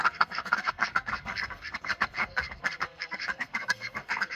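Runner ducks quacking in a rapid, unbroken run of short calls.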